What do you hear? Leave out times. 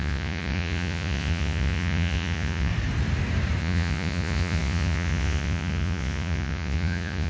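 Wind buffeting the microphone, a steady low rumble that gusts up and down.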